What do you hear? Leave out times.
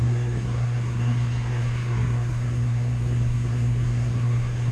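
Steady low mechanical hum of several household machines running together: clothes dryer, washing machine, 3D printer and sump pump. Faint higher tones come and go over it.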